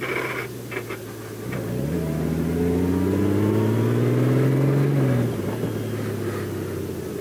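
2019 Honda Gold Wing Tour DCT's flat-six engine pulling away at low speed: its note climbs steadily for about three seconds, then falls back about five seconds in.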